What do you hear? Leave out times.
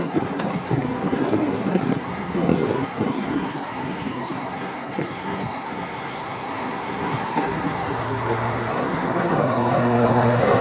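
JR Kyushu KiHa 66/67 diesel multiple unit running along the platform close by.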